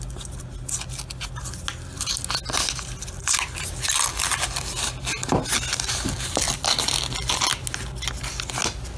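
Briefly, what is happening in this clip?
Paper coin-roll wrapper being crinkled and torn open by hand.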